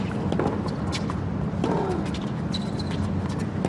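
Tennis balls being struck by racquets and bouncing during a rally: a string of sharp pops a second or so apart over a quiet stadium background.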